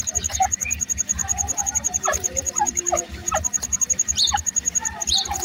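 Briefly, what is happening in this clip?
Grey francolins giving soft, short chirps and peeps, scattered irregularly, over a steady high whine.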